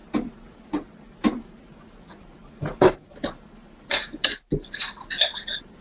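A string of sharp clicks and knocks from steel-tip darts striking a bristle dartboard and being handled and pulled out, uneven in strength, with a quick cluster around four and a half to five and a half seconds in. A faint steady low hum runs underneath.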